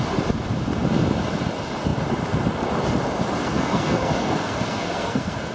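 Wind buffeting the microphone in uneven gusts over the wash of small ocean waves running up a sandy shore.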